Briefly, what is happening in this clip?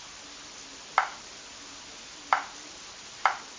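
Seven short, sharp clicks at irregular spacing, from taps on a smartphone's touchscreen while its settings menus are navigated.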